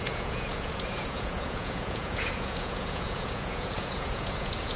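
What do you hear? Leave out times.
Stock nature-sound track of songbirds chirping: many short, quick, high chirps over a steady background hiss.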